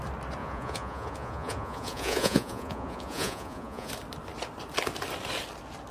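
Charcoal fire in a steel fire pit crackling, with irregular sharp pops and snaps, a few louder clusters partway through.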